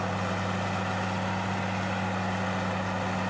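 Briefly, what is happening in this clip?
Heavy tractor engine pulling a mounted drainage tile plow.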